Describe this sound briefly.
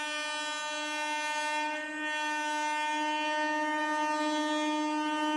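Diesel locomotive horn sounding one long, unbroken blast on a steady note as the train approaches.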